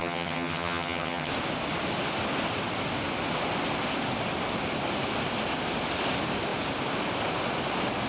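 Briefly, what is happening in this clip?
Júcar river white water rushing steadily over a weir and down a concrete channel, loud and unbroken.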